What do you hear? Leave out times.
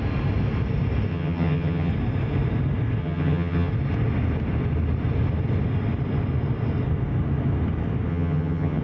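Cabin noise of a turboprop airliner in flight: its engines and propellers running steadily, a loud constant low hum heard inside the cabin.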